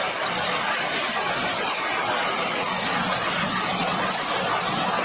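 Fendt 720 Vario tractor running steadily while it drives a Kayhan Ertugrul KE520 small square baler baling hay, with metallic clinking and rattling from the baler's working parts.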